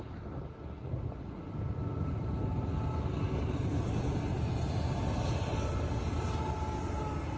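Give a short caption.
Diesel-hauled freight train passing close by.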